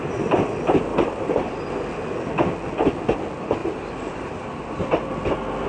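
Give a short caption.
SNCF TER Bombardier AGC multiple unit (B 81500 series) rolling slowly into the station: its wheels knock in a quick irregular run of clacks over rail joints and points.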